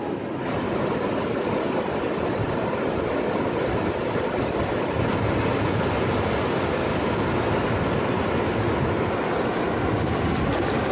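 Surf washing in over a flat sandy beach: a steady rushing of waves and foam. It changes character slightly about half a second in and again around five seconds in.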